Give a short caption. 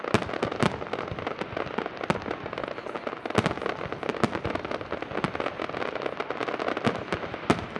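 Fireworks display.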